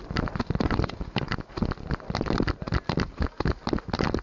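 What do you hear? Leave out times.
Scattered sharp clicks and steps.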